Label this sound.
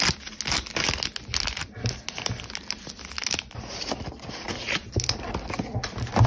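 packaging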